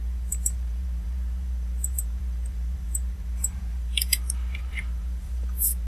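Computer mouse clicking, about a dozen short clicks, several in quick pairs like double-clicks, with a cluster around the middle, over a steady low electrical hum.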